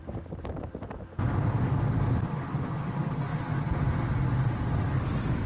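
Car driving at speed: steady road and wind noise with a strong low rumble. It starts suddenly about a second in, after a quieter stretch with a few clicks, and cuts off abruptly near the end.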